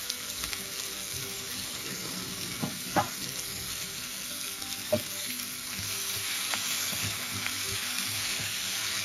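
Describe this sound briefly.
Shredded cabbage and potatoes sizzling steadily as they fry in oil in a stainless steel pan, being stirred with a wooden spatula, with a few sharp knocks scattered through.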